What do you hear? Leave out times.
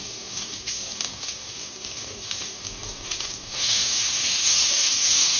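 Beef and onion sizzling in a hot nonstick frying pan.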